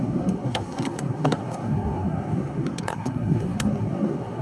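Twin-engine jet airliner on final approach for landing, its engines giving an uneven low rumble, with scattered sharp clicks over it.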